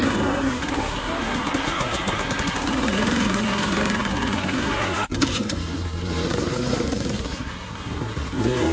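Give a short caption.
Two-stroke enduro dirt bike engine heard from the rider's helmet, revving up and down again and again as it picks its way over rock.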